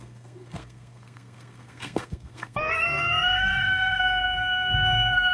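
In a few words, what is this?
cat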